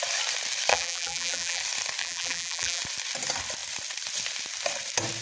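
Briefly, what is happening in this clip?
Pork, cabbage and carrot strips stir-frying in a metal pan, sizzling steadily, while a fork stirs them with scattered clicks and scrapes against the pan.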